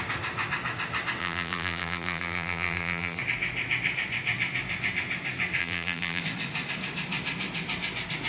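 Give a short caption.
Model trains running on the layout track: a steady mechanical whir of locomotive motors with rapid clicking of wheels over rail joints.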